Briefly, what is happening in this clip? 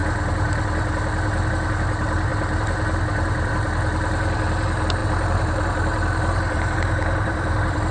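1978 Suzuki GS750E's air-cooled inline-four engine idling steadily in neutral.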